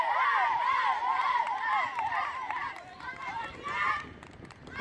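A group of young children shouting together in high-pitched voices, loudest in the first half and then dying down.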